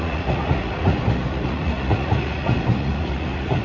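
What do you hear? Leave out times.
DB Cargo Class 66 diesel locomotive.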